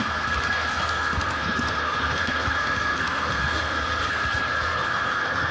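HO-scale model train running along the layout's track: a steady small-motor and gear whine with faint light ticks of the wheels over the rails.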